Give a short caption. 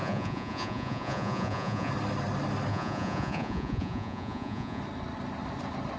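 Tractor engine running steadily, driving a PTO wood chipper.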